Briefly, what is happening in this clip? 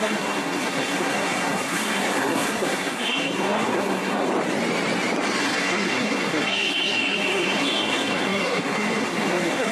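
Steady vehicle and road noise while travelling through a concrete road underpass, with a few brief high-pitched tones here and there.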